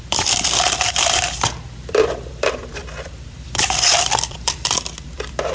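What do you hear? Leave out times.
Rustling and tearing of plastic candy packaging in several stretches, with small taps and ticks as candies are handled and set down.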